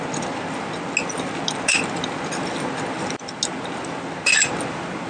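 A metal spoon tapping against a small bowl and a plastic mixer jar while leaves are scooped in: a few short light taps a couple of seconds apart over quiet room tone, the last one, near the end, the loudest.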